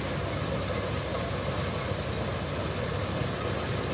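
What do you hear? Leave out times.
Tractor-driven maize sheller running steadily: a continuous engine drone mixed with the mechanical noise of cobs being shelled and grain pouring out.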